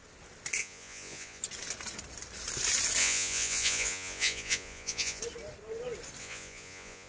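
Leaves rustling and twigs clicking as the branches around a small wild honeycomb are handled, with one sharp snap about half a second in and a thicker patch of rustling in the middle followed by a few more clicks.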